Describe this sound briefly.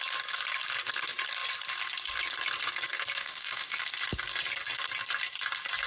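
Cumin and mustard seeds sizzling and crackling in hot oil for a tadka.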